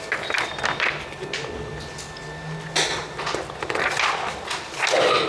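Paper rustling as the pages of a booklet are flipped through, in several short bursts.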